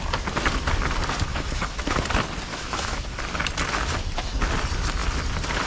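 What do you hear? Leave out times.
Mountain bike riding down a rough trail: tyres running over rocks and roots, with frequent sharp clicks and knocks of the bike rattling, over a steady low rumble.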